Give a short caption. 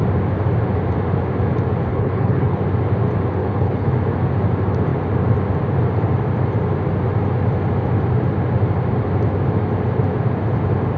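Car road noise heard from inside the cabin while driving at highway speed through a road tunnel: a steady low drone of tyres and engine.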